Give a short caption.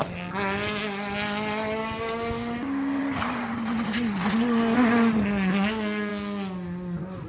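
Rally car engines at high revs, one car following another along the stage. Each engine note rises in pitch, breaks briefly at a gear change and climbs again, several times over.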